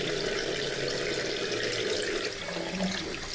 Ascolto il tuo cuore, città. I listen to your heart, city. Chapter CXIII - December afternoon at Valentino park in the time of COVID19: soundwalk
"December afternoon at Valentino park in the time of COVID19": soundwalk
Chapter CXLVIII of Ascolto il tuo cuore, città. I listen to your heart, city
Thursday, December 17th 2020. San Salvario district Turin, to Valentino, walking in the Valentino Park, Turin, about six weeks of new restrictive disposition due to the epidemic of COVID19.
Start at 1:45 p.m. end at 2:36 p.m. duration of recording 50’48”
The entire path is associated with a synchronized GPS track recorded in the (kmz, kml, gpx) files downloadable here:
Piemonte, Italia, 17 December 2020